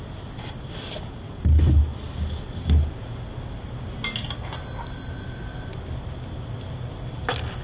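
Tool and container handling: two dull thumps as a plastic oil jug is set down, then a light metallic clink that rings briefly as a socket wrench and extension are picked up, and a sharp click near the end.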